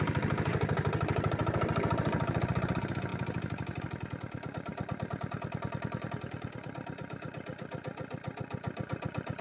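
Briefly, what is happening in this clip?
Small engine of a walk-behind hand tractor running continuously as it tills soil, with a rattling beat.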